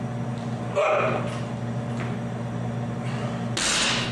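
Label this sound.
barbell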